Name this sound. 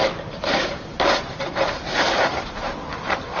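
snow shovel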